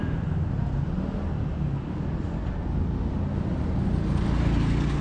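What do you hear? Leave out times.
City street traffic: a steady rumble of road noise.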